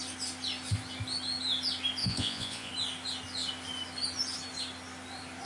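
Birds chirping continually in the background, with a faint steady hum and a few soft clicks or knocks, one about half a second in and a sharper one near the middle.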